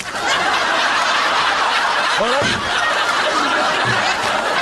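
A sudden loud burst of air blown into a pint of beer right at the start, frothing it up. It is followed by steady laughter from an audience.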